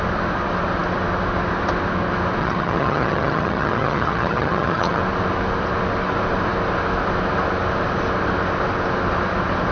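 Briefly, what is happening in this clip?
Steady road noise of a car driving, heard from a dashcam mounted inside the cabin: tyre and wind rush with a low, steady engine hum underneath.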